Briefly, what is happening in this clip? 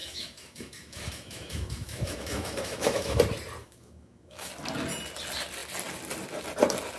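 Hands and a kitchen knife working whole raw peacock bass on a wooden board and in a metal tray: wet fish being moved and cut, with small knocks and rustles.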